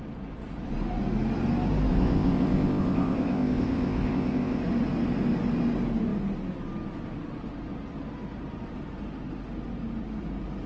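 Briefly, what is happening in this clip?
Dennis Dart SLF bus heard from inside the saloon while driving, its rear engine and cooling fan giving a steady low running noise.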